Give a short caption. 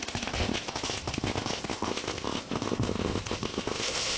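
A string of firecrackers going off on the ground, a rapid, unbroken rattle of sharp bangs.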